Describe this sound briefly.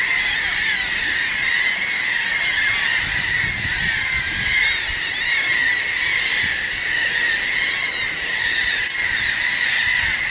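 A large flock of seabirds calling over the sea: a dense, unbroken chorus of many overlapping high cries.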